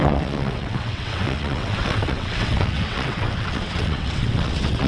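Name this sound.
windsurf board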